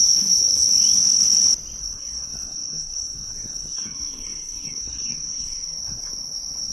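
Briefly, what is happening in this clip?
Steady high-pitched chorus of crickets or similar insects trilling.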